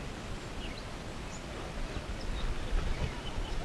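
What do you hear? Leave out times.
Steady rush of a flowing trout stream.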